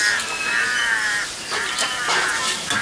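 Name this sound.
crow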